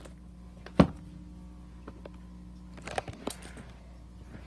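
Handling noise over a steady low hum: one sharp knock about a second in, then a short run of faint taps and clicks around three seconds.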